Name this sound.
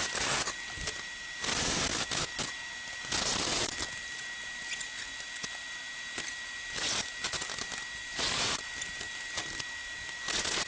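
cordless drill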